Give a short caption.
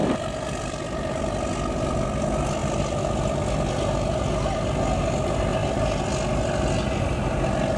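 Fishing boat's inboard marine diesel engine running steadily under way, a constant drone with a steady hum, as the boat manoeuvres after launching.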